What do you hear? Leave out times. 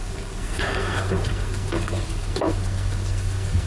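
A few light wooden knocks and taps as a mahl stick is picked up and rested against the painting board.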